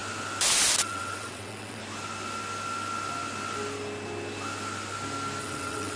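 Flatbed printer running: a steady low hum under a high motor whine that breaks off and resumes every couple of seconds as the print carriage makes its passes, with lower stepping motor tones joining later. About half a second in comes a brief, very loud burst of hiss.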